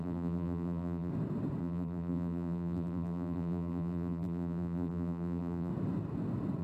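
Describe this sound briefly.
Steady cabin drone of a Boeing 737-800 in flight, heard from a window seat over the wing: its CFM56 jet engines and the airflow past the fuselage make a deep, even rush, with a faint steady whine above it.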